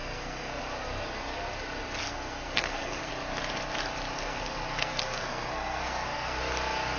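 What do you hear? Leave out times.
Generator engine running steadily, a continuous mechanical hum keeping the shop powered through a blackout.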